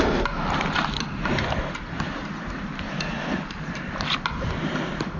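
Airsoft pistol magazine change: a run of small scattered clicks and rattles from the magazine and pistol being handled, over soft rustling.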